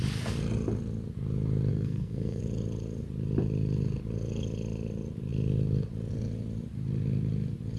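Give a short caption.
Calico cat purring steadily while being petted.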